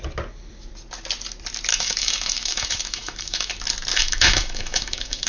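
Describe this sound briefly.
A foil trading card pack wrapper being torn open by hand.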